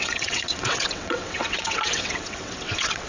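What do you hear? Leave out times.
Soup being spooned from a clay pot into a coconut-shell bowl: broth dripping and splashing back into the pot, with a few sharp, short clicks.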